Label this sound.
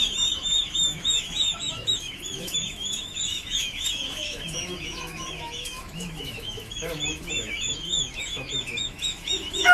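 poults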